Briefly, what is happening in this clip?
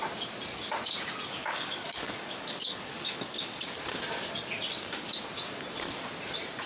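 Young white society finches giving faint, short chirps, with scattered sharp taps as the birds hop and flutter about their wire cage.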